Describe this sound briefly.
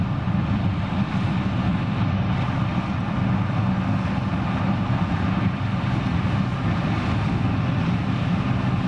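John Deere 9560STS combine running steadily while harvesting corn and unloading through its auger, with the grain-cart tractor working alongside: a constant low engine drone with steady hum tones over an even mechanical hiss.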